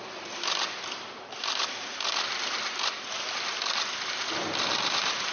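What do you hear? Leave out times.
Camera shutters of press photographers clicking in rapid, overlapping bursts.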